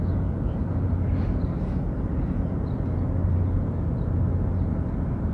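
Steady low engine rumble from a large container ship under way, with a few faint high chirps now and then.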